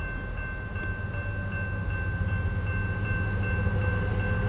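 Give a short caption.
Railroad crossing warning bell ringing rapidly and steadily. Under it.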